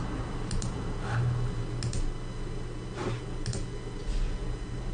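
Three faint computer mouse clicks about a second and a half apart, each a quick double tick of button press and release, over a faint steady low hum.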